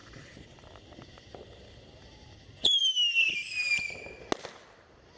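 A whistling firework goes off about two and a half seconds in: a loud whistle falls in pitch over about a second and a half, then a single sharp bang follows.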